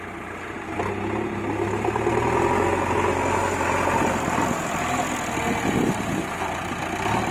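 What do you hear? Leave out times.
A JCB backhoe loader's diesel engine runs steadily while the machine works, carrying a bucket of soil, tipping it and driving back.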